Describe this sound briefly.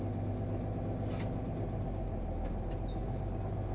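Vehicle engine running steadily.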